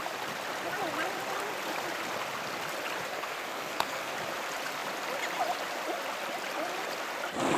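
Steady rush of flowing stream water, with a few faint small ticks over it; near the end it steps up louder and brighter.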